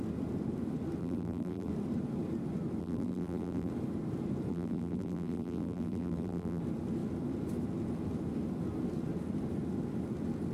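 Steady cabin noise inside a Boeing 737-800 in flight: the low, even rumble of its CFM56 jet engines mixed with the rush of air along the fuselage.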